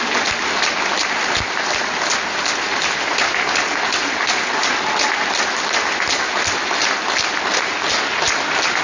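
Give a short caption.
Audience applauding steadily, a dense clatter of many hands clapping.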